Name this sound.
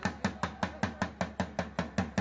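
drum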